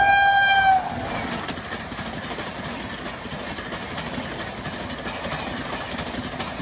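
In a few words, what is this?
train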